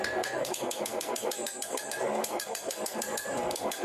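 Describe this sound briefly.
Hand hammer striking a red-hot flat steel strap on an anvil: rapid blows in runs with short pauses, the anvil ringing through each run, as the strap is bent on edge.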